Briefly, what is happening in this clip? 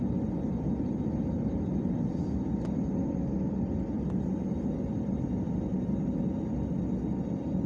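Steady engine and airflow noise inside a jet airliner's cabin during the climb after takeoff, a deep, even rumble that holds at one level throughout.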